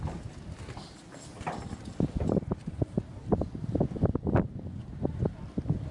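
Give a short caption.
Wind buffeting a handheld camcorder's microphone: a loud, uneven rumble with irregular thumps and gusts.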